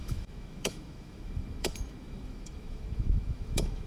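Three sharp clicks about a second apart as sea urchin shells are knocked and cracked with a cleaver on a wooden chopping block, over a low wind rumble on the microphone.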